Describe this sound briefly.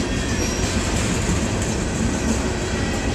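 Freight train cars rolling slowly past: a steady rumble and clatter of steel wheels on the rails.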